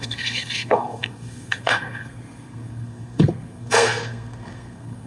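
A few sharp plastic clicks and a dull knock as a Posca paint pen is uncapped and the cap is set down on the table, then a brief swish about four seconds in as a styrofoam pumpkin is turned on the paper-covered table.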